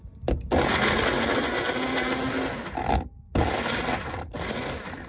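Magic Bullet personal blender chopping roasted jalapeño, serrano peppers and garlic, after a couple of clicks. It runs for about two and a half seconds, stops briefly, then runs again for about two seconds.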